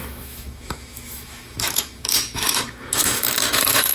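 Loose plastic LEGO pieces clicking and clattering as hands sift through a pile of bricks, a string of light clicks starting about two seconds in.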